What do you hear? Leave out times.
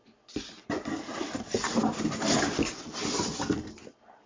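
Cardboard boxes being handled and slid out of a case: irregular rustling and scraping with sharp taps, in two long stretches broken by short pauses.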